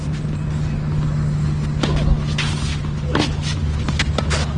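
Tennis ball being struck and bouncing: a handful of sharp, short pops spaced irregularly over a few seconds, with a steady low hum underneath.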